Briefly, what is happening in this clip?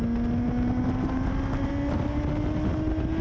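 Motorcycle engine heard from onboard at track speed, with heavy wind rush.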